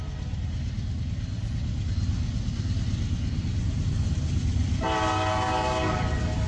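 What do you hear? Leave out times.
Norfolk Southern diesel freight locomotive sounding its multi-chime air horn in the grade-crossing pattern: long, long, short, long.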